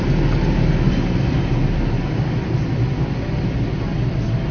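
2007 Toyota FJ Cruiser's 4.0-litre V6 idling steadily just after being started, heard from inside the cab.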